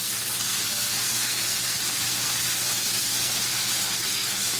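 Beef steak frying in hot olive oil in a frying pan: a steady sizzle, with cubes of butter added to the pan and melting into the oil.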